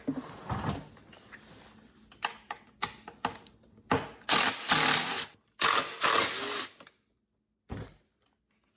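Cordless impact driver running in several short bursts, backing out the bolts on a backpack leaf blower's frame, with small knocks and clicks of the tool being placed before it. One short knock near the end.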